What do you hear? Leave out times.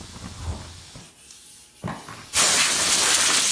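Soft rubbing of a cloth towel over a leather car seat.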